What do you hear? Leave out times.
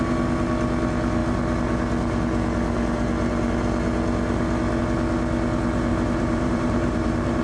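Challenger ultralight's engine and propeller running steadily with wind rush.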